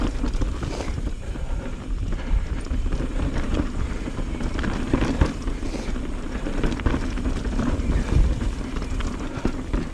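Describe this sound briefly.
Mountain bike riding down a rocky, leaf-covered trail: tyres rolling over dirt, leaves and rock slabs, with frequent knocks and rattles from the bike over bumps and a steady low rumble of wind on the microphone.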